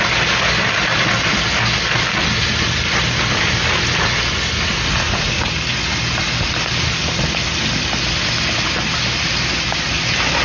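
Chicken pieces frying in hot oil: a steady sizzle with crackling pops. The crackle is busiest in the first couple of seconds, as the last pieces go into the pan, then settles to an even hiss with occasional pops.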